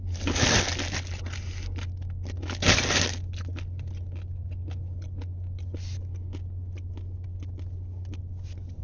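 Plastic zip-lock bag crinkling twice as a handful of dry, crushed instant ramen is taken out, then faint rapid crunching as the uncooked noodles are chewed. A low steady hum runs underneath.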